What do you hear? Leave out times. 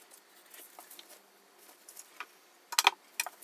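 A bowl gouge cutting the outside of a spinning spalted beech bowl on a lathe.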